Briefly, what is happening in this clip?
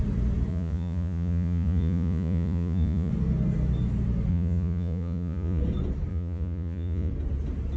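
Volvo B12BLE bus heard from inside the passenger cabin: its rear-mounted diesel engine drones steadily, swelling in pitch a few times as the bus pulls away and eases off, over steady road and tyre noise.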